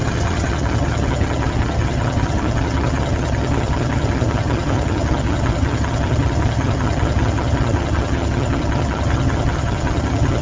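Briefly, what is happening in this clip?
An engine idling steadily with a low, even drone.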